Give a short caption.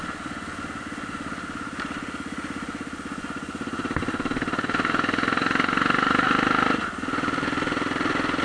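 Dirt bike engine running on the move, swelling and easing off several times as the throttle changes.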